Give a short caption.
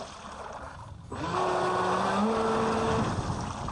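Water-cooled brushless inrunner motor of an RC jet ski whining as it drives the water-jet pump, with water rushing past, heard from on board.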